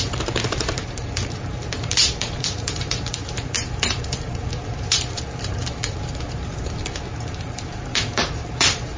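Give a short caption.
Wood fire crackling in a wood stove, with irregular sharp pops, over a steady low hum.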